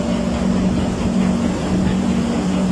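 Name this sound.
log flume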